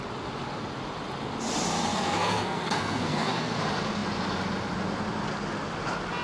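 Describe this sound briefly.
A convoy of heavy trucks driving past, a steady mix of engines and tyres on the road.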